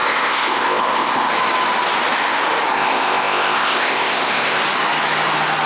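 Steady rush of freeway traffic passing below, mostly tyre noise, with a faint whine slowly falling in pitch from a passing vehicle and a low engine hum coming in near the end.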